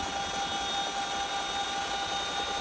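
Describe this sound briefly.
CH-47 Chinook twin-rotor helicopter with twin turboshaft engines running steadily in flight, a continuous rotor and engine noise with a steady whine.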